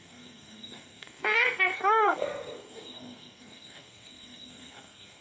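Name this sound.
parakeet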